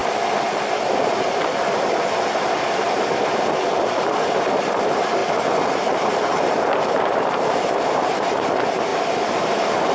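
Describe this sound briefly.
Steady wind rush and running-engine noise from a Suzuki cruiser motorcycle riding at constant speed on a highway, heard from a camera mounted on the bike.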